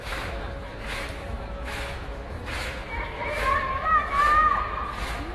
Zhenjiang St., Taipei City - occupied the Legislative Yuan
Student activism, Sit-in protest, People and students occupied the Legislative Yuan